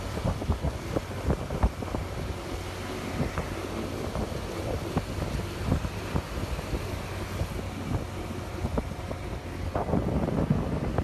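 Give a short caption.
Riding a motorcycle along a wet road: the steady low drone of the engine and road noise, with wind buffeting the microphone in irregular crackling bursts.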